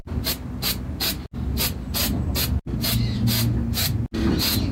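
Aerosol lacquer spray can being sprayed in short hissing bursts, about two to three a second.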